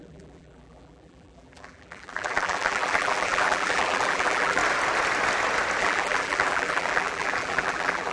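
A wind band's last note dies away, and after a short hush audience applause starts about two seconds in and carries on steadily.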